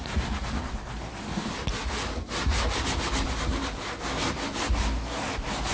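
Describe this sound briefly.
Scratchy rubbing strokes of handwriting, in quick runs.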